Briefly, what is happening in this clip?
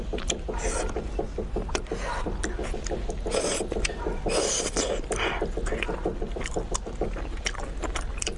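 Close-miked wet chewing and slurping of pork in thick sauce, with many small sticky, smacking clicks of mouth and food that go on without pause.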